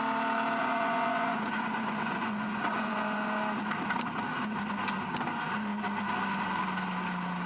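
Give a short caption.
BMW E36 M3 rally car's straight-six engine heard inside the cockpit at speed.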